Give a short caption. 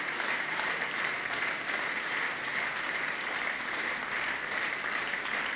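A large audience applauding, a dense and steady clapping that holds without a break.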